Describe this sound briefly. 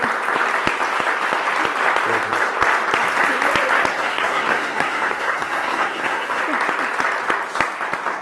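Audience applause.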